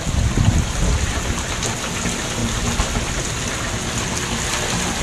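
Heavy rain falling steadily onto standing water on a flooded concrete balcony and waterlogged ground, with a brief low rumble about half a second in.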